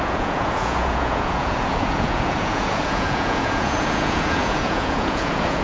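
Steady city traffic noise: an even rumble and hiss with no distinct events.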